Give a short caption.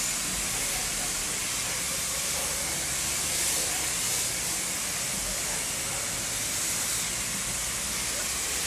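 Self-service car wash pressure-washer wand spraying a steady high-pressure jet of water onto a control panel: a continuous hiss with the spatter of water striking the panel.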